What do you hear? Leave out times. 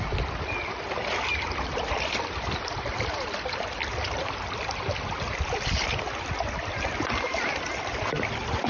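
Steady rush of flowing river water, with scattered sharp clicks and knocks of footsteps on loose river cobbles and a plastic bucket being carried.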